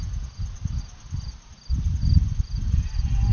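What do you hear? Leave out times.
Crickets chirping in a steady, even rhythm. Under them is a low, uneven rumble on the microphone.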